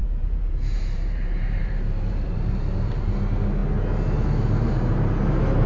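A low, noisy rumble that slowly swells in loudness, peaks about five and a half seconds in, then loses its top end abruptly and begins to die away.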